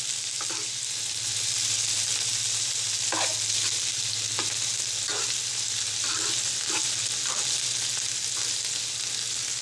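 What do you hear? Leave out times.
Cut cluster beans stir-frying in hot oil in a nonstick pan.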